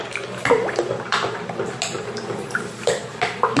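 Thin homemade liquid detergent, made from leftover soap, sloshing in a plastic basin as it is stirred with a long plastic stirrer, with irregular small splashes and clicks.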